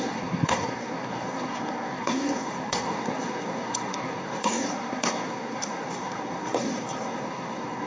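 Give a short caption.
Tennis rally on a hard court: sharp pops of the ball struck by the rackets and bouncing on the court.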